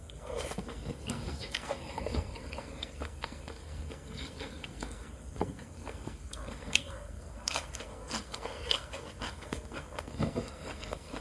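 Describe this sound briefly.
Close-miked mouth sounds of a person eating noodles and green chilies: chewing, biting and wet smacking.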